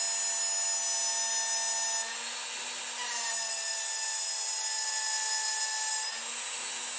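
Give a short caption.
CNC milling spindle driving an end mill through aluminum at a 70 mil depth of cut, a steady whine made of several tones.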